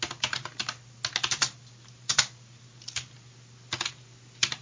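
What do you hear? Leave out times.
Typing on a computer keyboard in quick bursts of key clicks.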